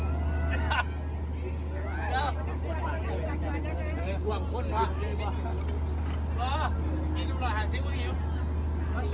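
Large diesel generator running with a steady low hum under the chatter of a crowd, with a short loud burst of voice right at the start.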